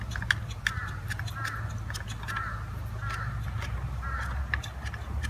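A bird giving a run of short, harsh calls, about one a second, over light clicks from hands fitting a coax F connector into a masthead amplifier.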